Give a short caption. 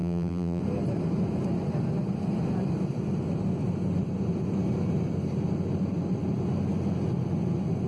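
Steady low roar of cabin noise inside an Embraer 190 airliner in flight, from its two General Electric CF34 turbofan engines heard through the fuselage.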